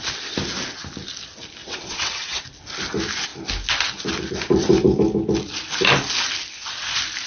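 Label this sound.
plastic film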